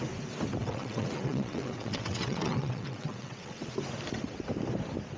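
Wind buffeting the microphone, with water rushing along the hull of a Musto Performance Skiff sailing fast downwind under spinnaker; a loud, gusting rush that swells and dips irregularly.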